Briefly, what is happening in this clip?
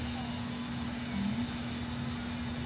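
Steady background hum and hiss with one constant low tone, unchanging throughout.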